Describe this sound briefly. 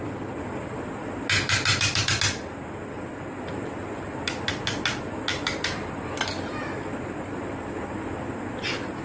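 Sharp clicks and light clatter of an LED lamp and small parts being handled on a workbench.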